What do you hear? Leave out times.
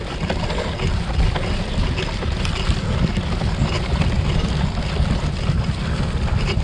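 Steady rumble of wind buffeting the microphone while a cyclocross bike is ridden at race pace over rough ground, with scattered faint clicks and rattles.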